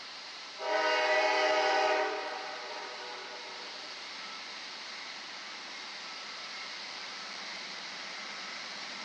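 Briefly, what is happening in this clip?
Diesel freight locomotive's air horn sounding two blasts as the train approaches the grade crossing.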